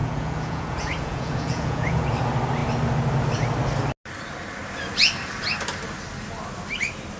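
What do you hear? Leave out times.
Birds chirping.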